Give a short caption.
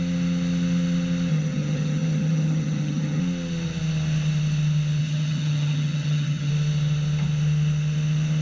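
Engine and pusher propeller of a flying inflatable boat running steadily in flight.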